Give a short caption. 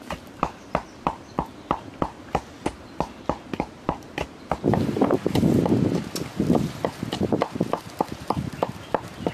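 A pestle pounding salt, red chillies and garlic in a mortar.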